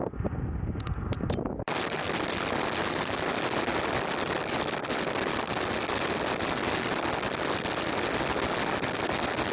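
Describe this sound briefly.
Steady loud rushing noise of travel at speed, wind over the action camera's microphone.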